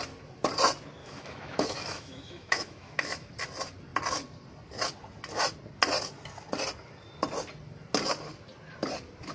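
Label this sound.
spoon stirring pan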